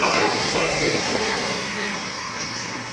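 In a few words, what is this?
vehicle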